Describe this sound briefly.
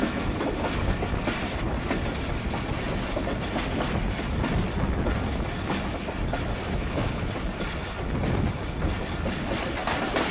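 Railway coach wheels running fast on the rails, heard up close at the bogie: a steady, dense rumble and rattle with repeated clacks as the wheels pass over rail joints.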